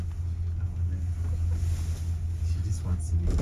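Steady low rumble inside a moving gondola cabin riding the haul rope. About three and a half seconds in, a louder rumbling clatter builds as the cabin's grip rolls over a lift tower's sheave train.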